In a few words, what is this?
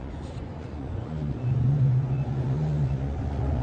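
machine hum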